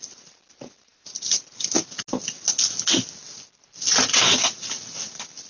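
Plastic cling wrap crinkling and rustling as it is cut with a knife and pressed over a bowl, in scattered short bursts, the loudest a little over three and a half seconds in.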